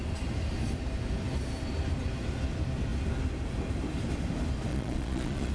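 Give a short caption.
Freight cars of a CSX mixed freight train rolling past with a steady low rumble of steel wheels on rail.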